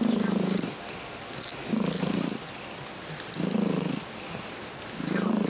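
Sleeping cat snoring: a low rasp with each breath, four breaths about a second and a half apart.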